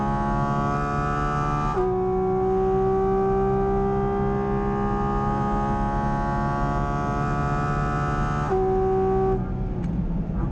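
Porsche 718 Cayman GT4 RS's naturally aspirated 4.0-litre flat-six at full throttle, heard from inside the cabin, its pitch climbing steadily through the gears. There is a quick upshift about two seconds in and another near the end, then the driver lifts off the throttle and the engine note falls away for braking.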